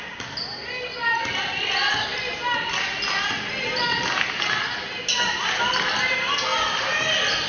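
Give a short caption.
Basketball game in play in an echoing gymnasium: the ball bouncing on the hardwood court, sneakers squeaking in short high chirps, and players and spectators shouting throughout.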